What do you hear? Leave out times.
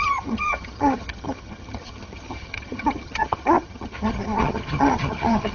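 Young puppies, about 16 days old, whimpering and squealing as they tussle.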